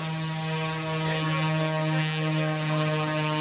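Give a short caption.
Modified Pitts S-2S aerobatic biplane's piston engine and propeller running at a steady, even pitch during a low pass.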